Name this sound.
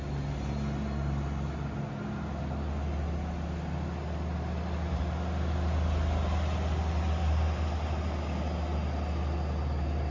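truck engine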